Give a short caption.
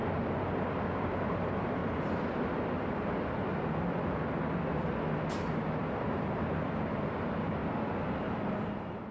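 Dense freeway traffic: a steady wash of tyre and engine noise from many passing vehicles.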